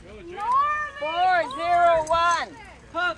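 A person's raised voice calling out in a few drawn-out phrases, the words unclear, mostly between about a half and two and a half seconds in, with a shorter call near the end.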